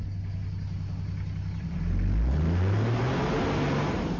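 Turbocharged Toyota 1HZ 4.2-litre straight-six diesel idling, then revved once about two seconds in. The pitch climbs, holds briefly with a rising hiss, and drops back toward idle near the end.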